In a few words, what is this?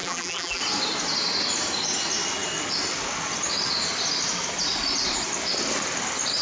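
outdoor ambience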